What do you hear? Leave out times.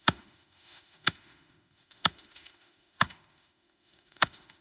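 Cold Steel Trail Boss axe with a hickory handle chopping into a small elm trunk.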